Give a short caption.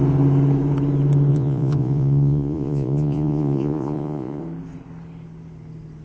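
2000 Ford Mustang GT's 4.6-litre V8 through an SLP Loudmouth exhaust, doing a fly-by.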